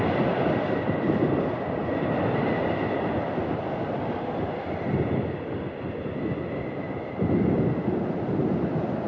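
Strong blizzard wind blowing across snowy mountains: a steady rushing with a faint high whistle over it, swelling in gusts about halfway and again near the end.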